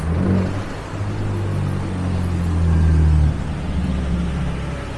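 Cars driving past close by on a narrow street, with a low engine hum that builds and is loudest about two to three seconds in.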